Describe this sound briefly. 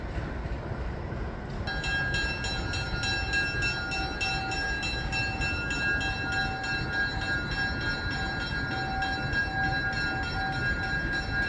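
Diesel engines of a 1955 ALCO FPA-4 and a 1946 ALCO S1 locomotive idling while warming up, a steady low rumble.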